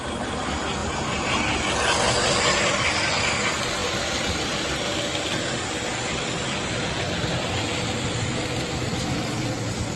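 Märklin H0 model trains running on metal track: a steady rolling rumble of wheels and motors, louder for a couple of seconds about a second in.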